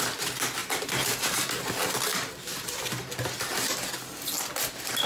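Paper takeout packaging crinkling and tearing as the tops of food containers are ripped off by hand: a dense, irregular run of sharp crackles.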